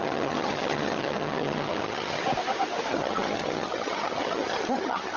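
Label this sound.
ocean waves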